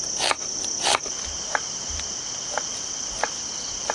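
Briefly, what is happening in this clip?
A knife chopping an onion on a board.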